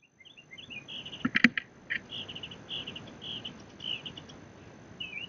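Small songbirds chirping in quick runs of high notes, with a single slurred call near the end. A couple of sharp knocks about one and a half seconds in are the loudest sounds.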